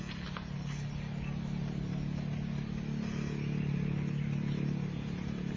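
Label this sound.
rooster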